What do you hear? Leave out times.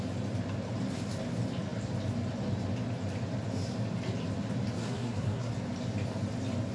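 Whole garam masala spices sizzling in hot oil in a kadai, an even hiss over a steady low hum.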